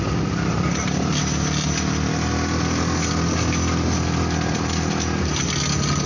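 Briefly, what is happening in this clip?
ATV engine running steadily under way on a dirt trail, heard from the rider's seat.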